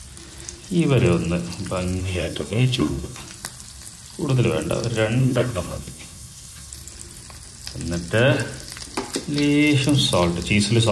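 Bread topped with cheese frying in butter in a nonstick pan, a low steady sizzle. A man's voice comes over it in several short stretches.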